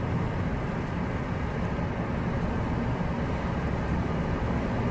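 Loud, steady low rumble of wind buffeting the microphone, cutting off abruptly at the very end.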